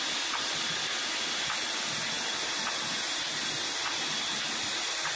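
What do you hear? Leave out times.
Belt-driven sawmill machinery running, a band saw and its long flat drive belt and pulley, giving a steady loud hissing whir.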